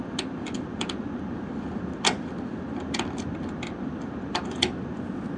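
Long 3/16-inch Allen wrench unscrewing the bolt at the end of a truck bed cover's spring reel: scattered light clicks at uneven spacing as the wrench turns in the bolt head, the loudest about two seconds in.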